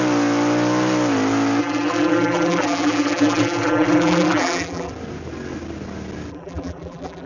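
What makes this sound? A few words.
car engine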